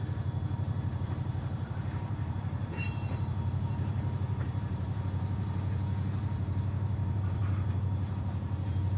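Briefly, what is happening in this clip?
Freight train's cars creeping slowly past on the rails: a steady low rumble of rolling wheels.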